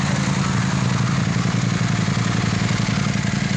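Ducati Streetfighter V4S's V4 engine idling steadily.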